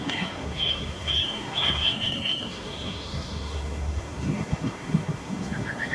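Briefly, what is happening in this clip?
Small songbirds chirping outdoors.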